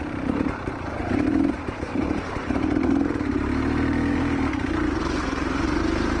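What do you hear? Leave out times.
Dirt-bike engine running steadily under throttle.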